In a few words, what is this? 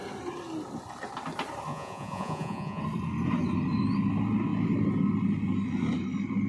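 backhoe loader engine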